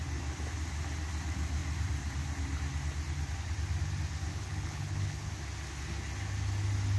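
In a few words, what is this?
deep frying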